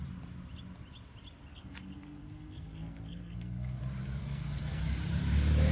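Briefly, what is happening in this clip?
A motor vehicle passing close by.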